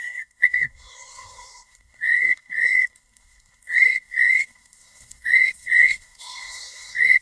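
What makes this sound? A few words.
whistling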